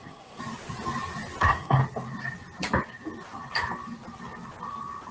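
A few sharp clicks and light knocks of handling over faint room tone; the loudest come about one and a half and two and a half seconds in.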